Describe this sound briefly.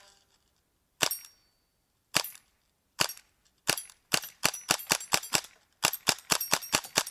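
Umarex Steel Force CO2 BB gun firing: sharp pops, some single and many in quick bursts of several shots, with quiet gaps between strings.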